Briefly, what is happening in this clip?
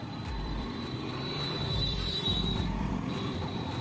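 Wind buffeting the microphone over motorcycle engine and road noise while riding at steady speed, with repeated low thumps from the wind.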